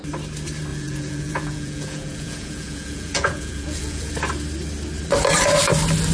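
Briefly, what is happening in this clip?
Food sizzling softly in a frying pan over a low steady hum, with an occasional click.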